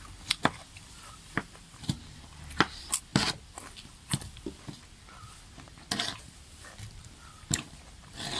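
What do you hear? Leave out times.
A knife cutting through ripe pineapple on a plastic cutting board: irregular crunching slices and sharp knocks of the blade on the board, in uneven runs.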